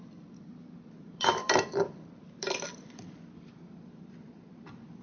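Kitchen utensils and dishes clinking and clattering in two short spells, about one and two and a half seconds in.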